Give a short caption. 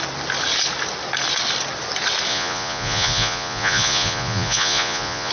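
Fiberglass measuring tape being pulled off its open reel and laid out on the ground.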